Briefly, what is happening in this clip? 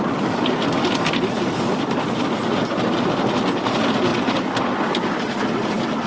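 Automatic car wash running, heard from inside the car: a steady noise of water spray and machinery on the car body, with a few sharp clicks.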